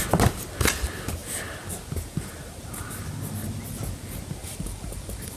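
A few sharp clicks in the first second as a felt-tip marker is handled, then faint writing with the marker on paper.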